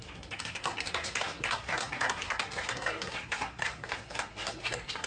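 A small group of people clapping their hands: many quick, overlapping claps.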